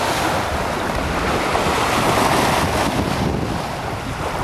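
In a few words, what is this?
waves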